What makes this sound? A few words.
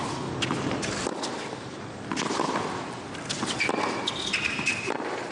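tennis rally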